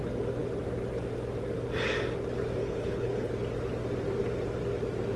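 One short, sharp breath through the nose about one and a half seconds in, over a steady low room hum.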